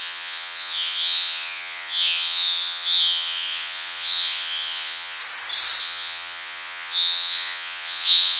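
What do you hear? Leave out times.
A Eurasian red squirrel gnawing and chewing a walnut in its shell: quick, irregular scraping and crunching in bursts.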